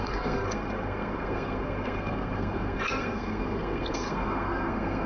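Light clinks of tableware during a meal over a steady low room hum: a few faint small clicks, then one sharper clink about two and a half seconds in and a softer one a second later.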